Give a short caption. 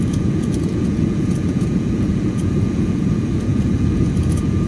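Airliner cabin noise in flight: a steady low rush of engines and airflow heard from inside the cabin, with a faint, steady, higher tone running through it.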